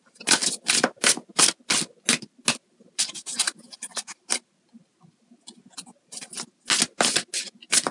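Tarot cards being shuffled by hand: a run of short, sharp card slaps, about three a second. They fade and pause for about a second around the middle, then resume more strongly.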